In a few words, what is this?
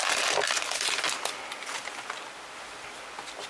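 foil wrapper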